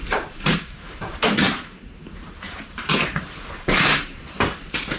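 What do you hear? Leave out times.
Irregular footsteps and scuffs on a concrete shop floor with small knocks, ending with one sharp, louder knock.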